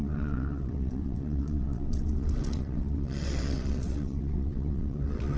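Steady low background rumble, with a brief soft hiss about three seconds in.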